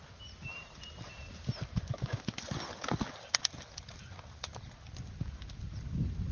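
Hoofbeats of a ridden horse cantering on an arena's loose sand. The strikes are loudest in the middle as the horse passes close by, then fade as it moves away.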